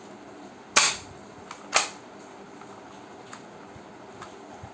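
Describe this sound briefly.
About nine sharp plastic clicks at uneven intervals from a vacuum cleaner's floor nozzle as its carpet/hard-floor pedal is pressed back and forth to raise and lower the bristle strip.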